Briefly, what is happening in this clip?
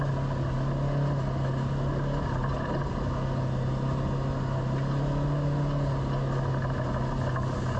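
Kawasaki KRX side-by-side's parallel-twin engine running under way.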